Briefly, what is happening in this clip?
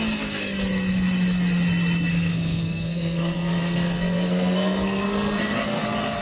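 Sport motorcycle engine running hard at high revs, heard from the rider's seat. The pitch holds high with brief breaks and small steps at gear changes.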